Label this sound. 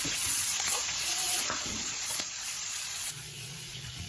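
frying bacon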